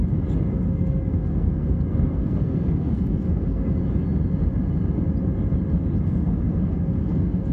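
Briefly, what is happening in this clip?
Airbus A320 cabin noise heard from a seat behind the wing while taxiing: a steady, even low rumble of the engines at low thrust and the airframe rolling, with a faint steady hum above it and no spool-up.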